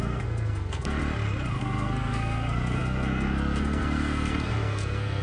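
Bajaj Pulsar N160's single-cylinder engine running on a rough dirt track, its pitch rising and falling with the throttle, with scattered clicks and rattles over the loose surface.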